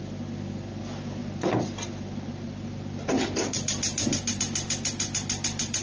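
A single knock, then a gas stove's igniter clicking rapidly, about seven or eight clicks a second for some three seconds, as the burner is lit.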